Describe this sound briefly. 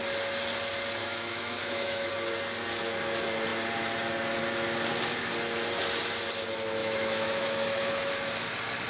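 Hoover Purepower bagged upright vacuum cleaner running on a tiled hard floor: a steady motor whine, with the brush roll scratching and scraping on the tiles and grit rattling up the nozzle.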